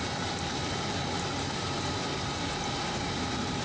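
Steady hum and water noise of aquarium pumps and filtration, with a few faint steady whines above it.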